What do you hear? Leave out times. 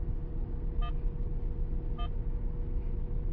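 Delivery van's engine running low.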